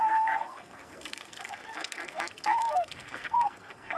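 Swans calling: a long honk in the first half second, then a string of shorter honks.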